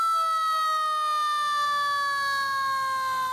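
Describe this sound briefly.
Fire engine siren, loud: it holds one steady high pitch.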